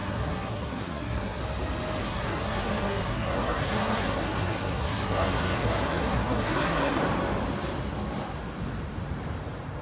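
Boeing 787 jet engines running at takeoff power during the takeoff roll, a broad rumble with a steady whining tone. The sound swells to its loudest about five and a half to six and a half seconds in, then fades as the airliner moves away.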